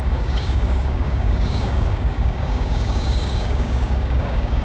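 Thew Type O steam shovel running as it is moved, a steady low rumble with faint hissing of steam.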